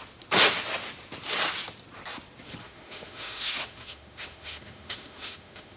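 Soft scuffing and rustling noises, several short ones about a second apart, the loudest just under half a second in.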